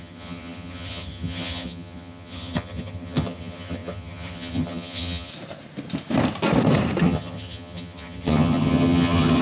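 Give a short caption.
A cardboard shoebox being handled and opened by hand: scattered scrapes, rubs and light taps of cardboard.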